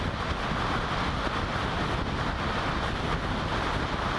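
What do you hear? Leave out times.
Wind rushing over the microphone of a camera mounted on the outside of a car at highway speed, mixed with tyre and road noise: a loud, steady rush with no breaks.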